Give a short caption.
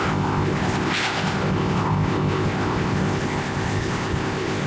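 Steady, loud city street traffic, vehicle engines running.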